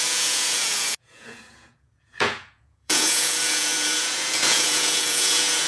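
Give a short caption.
Table saw running and cutting through softwood 2x4 lumber: a steady motor whine under the noise of the blade ripping through the wood. The sound comes in several stretches, each of which stops abruptly.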